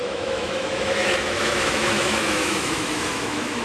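A pack of 410 sprint cars racing under green, their V8 engines running hard with several engine notes overlapping and sliding in pitch. The sound swells around the middle as the cars pass.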